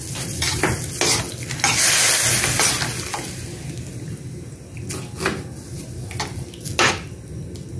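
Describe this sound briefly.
A spoon stirring liquid in a stainless steel wok, with scraping and clinks against the pan.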